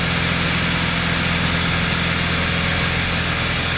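Light aircraft's piston engine and propeller droning steadily, heard from inside the small cabin.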